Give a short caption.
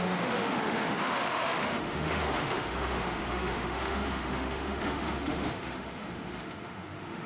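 Diesel engines of buses and a truck pulling slowly around a hairpin bend one after another, the engine note rising and falling in pitch as they change speed.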